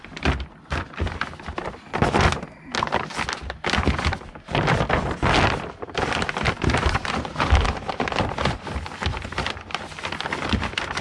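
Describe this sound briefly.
Clear 6-mil polyethylene vapour barrier sheeting being handled, tucked and pulled tight by hand, crinkling and rustling in irregular bursts.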